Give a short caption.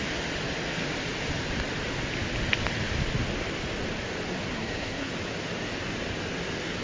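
Wind on the microphone.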